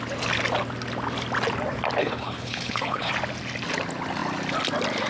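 Footsteps wading through shallow water over a mudflat, an uneven run of sloshes and small splashes.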